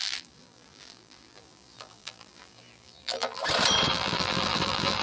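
Predator 212cc single-cylinder four-stroke engine being pull-started: a short loud noise just after the start, a quieter stretch, then the engine catches about three and a half seconds in and settles into a steady low idle.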